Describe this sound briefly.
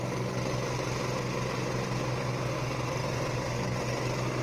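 Vibratory plate compactor with a small petrol engine running steadily as its plate vibrates over interlocking concrete paver tiles to bed them in.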